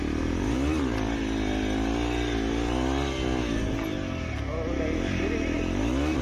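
Hero Xpulse 200's single-cylinder four-stroke engine under way, its pitch rising and falling with the throttle, dipping about half a second in and again near the end.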